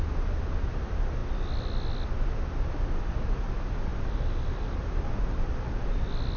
느랏재 계곡 5월 Neuratjae Valley midnight (late May)
강원도, 대한민국, 24 May, 23:30